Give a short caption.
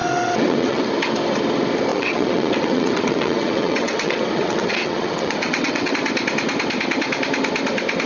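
Hydraulic forging press running with a steady, even-pitched mechanical hum while hot steel sits between its dies.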